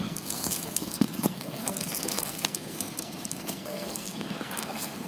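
A nylon cast net and grass rustling and crackling as caught fish are picked out of the mesh by hand: an irregular run of small crackles and taps.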